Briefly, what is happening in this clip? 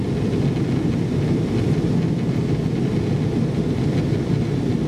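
Steady cabin noise of a Boeing 777-200ER airliner in flight: a constant low roar of the jet engines and airflow, unchanging throughout.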